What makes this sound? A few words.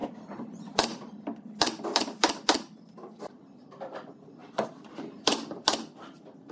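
tapping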